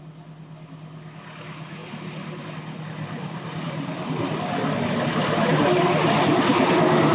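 Diesel-hauled passenger train approaching on a steel truss railway bridge. Its engine and wheel rumble grow steadily louder, levelling off about five and a half seconds in as it nears.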